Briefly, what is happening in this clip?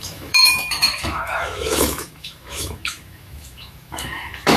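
Eating sounds at a table: metal spoons clink now and then against ceramic soup bowls, some strikes ringing briefly, between mouth sounds of slurping and chewing soup.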